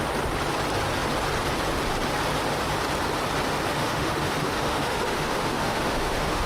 Władysława Łokietka, Gorzów Wielkopolski, Polska - Kłodawka river.
Little cascade on the Kłodawka river.
województwo lubuskie, Polska, 15 February 2020, 13:23